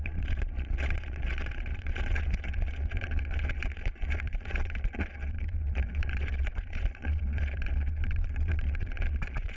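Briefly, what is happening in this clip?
Mountain bike riding fast over a dirt forest trail, heard from a handlebar-mounted action camera: a steady, loud rumble of tyre noise and wind buffeting the microphone, with frequent small clicks and rattles as the bike goes over bumps.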